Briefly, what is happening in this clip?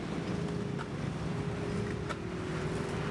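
Wind buffeting the camera microphone in a steady rush of noise, cutting in sharply after a moment of silence.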